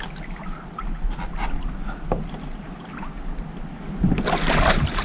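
Water splashing and lapping against a paddleboard, with small drips and clicks, then a louder burst of splashing near the end as the hooked tarpon stirs the surface beside the board.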